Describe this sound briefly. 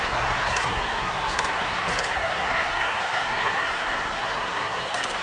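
Train running on the line: a steady rumble and rail noise that slowly eases off.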